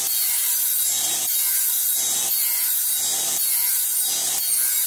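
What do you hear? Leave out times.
Light clicks and handling noises.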